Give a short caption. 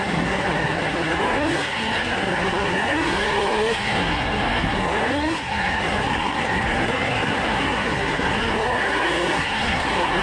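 Ski-Doo Mach Z snowmobile's home-ported two-stroke engine under way, heard from the seat: the revs climb and drop again and again as the throttle is opened and eased off.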